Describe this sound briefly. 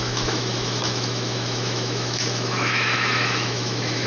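Wooden stir stick scraping and ticking against a small plastic cup as mica pigment powder is stirred into epoxy resin: a few sharp ticks among short stretches of scraping, over a steady low hum.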